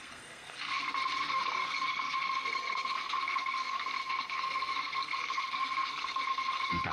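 Electric buzzer ringing continuously for about six and a half seconds: one steady high tone over a fast rattle. It starts about half a second in and cuts off abruptly near the end.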